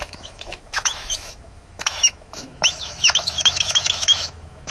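Marker pen squeaking and scratching in quick runs of short, high strokes, as in writing letters by hand.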